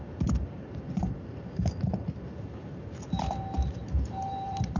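Computer keyboard keys clicking in irregular keystrokes as a line of code is typed. A faint steady tone comes and goes in the second half.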